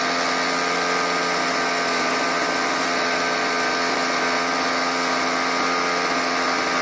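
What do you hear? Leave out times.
A 43cc two-stroke brush-cutter engine, the power plant of a model ship, running steadily.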